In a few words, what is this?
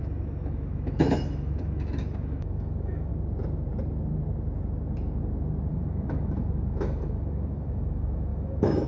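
metal tools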